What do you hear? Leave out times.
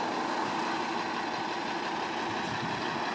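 2015 New Flyer XD40 Xcelsior diesel city buses running close by as they pull in and away from the stop, with several short, sharp air-brake hisses.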